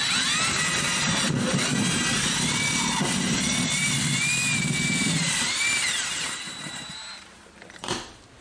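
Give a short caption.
DeWalt cordless drill driving a 4 1/4-inch hole saw through a wall, in three long runs with short pauses between, its motor whine wavering up and down as the saw bites.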